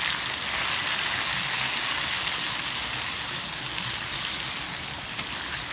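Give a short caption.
Hot oil sizzling steadily in a wok as salted fish fries.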